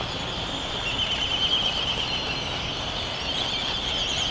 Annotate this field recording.
Sand Island ... Midway Atoll ... open lavalier mics ... bird calls ... laysan albatross ... white terns ... black noddy ... bonin petrels ... canaries ... background noise ...